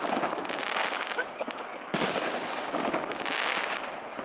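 Many fireworks going off at once: dense, rapid crackling and popping of aerial bursts and firecrackers, with a fresh, louder volley starting about two seconds in.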